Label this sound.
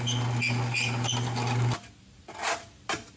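cement mixer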